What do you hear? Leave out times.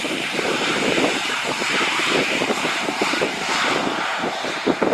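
A Fairchild C-26 Metroliner's twin Garrett TPE331 turboprop engines running at power on the takeoff roll.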